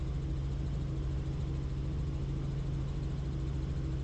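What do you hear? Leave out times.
Helicopter engine and rotor running, a loud, steady, unchanging drone with a strong low hum.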